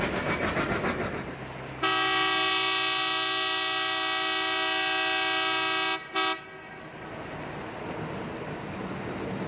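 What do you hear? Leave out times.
Narrow-gauge steam locomotive working with rapid, even exhaust chuffs.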